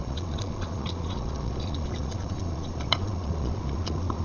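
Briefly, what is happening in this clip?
Red fox eating from a plate of meat: scattered small clicks and ticks.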